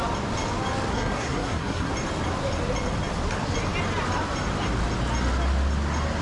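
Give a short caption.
City street traffic noise, steady throughout.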